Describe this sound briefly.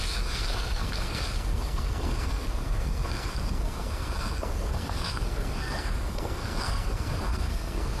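People wading on foot through ankle-deep floodwater on a street.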